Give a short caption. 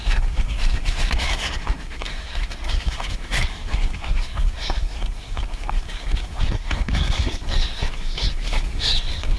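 Running footsteps on pavement picked up by a camera carried by the runner, with irregular knocks from each stride jolting it over a low rumble.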